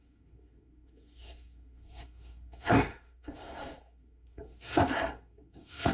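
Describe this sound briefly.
Serrated kitchen knife cutting an apple into chunks on a wooden cutting board: a series of separate cuts, each a short rasp ending on the board.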